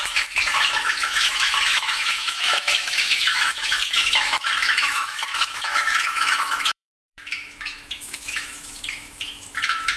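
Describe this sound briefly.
Whole stripe-peeled eggplants deep-frying in a pot of hot oil.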